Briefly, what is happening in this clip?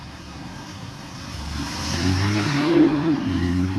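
A motor vehicle going by.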